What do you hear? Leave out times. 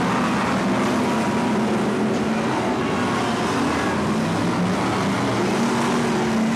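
Several BriSCA F1 stock cars' V8 engines racing on a shale oval, a continuous loud engine noise whose pitch rises and falls as the cars lift off and accelerate through the bends and pass close by.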